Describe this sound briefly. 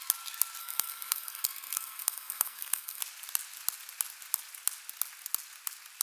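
A crowd applauding, with several close, sharp hand claps standing out from the dense clapping.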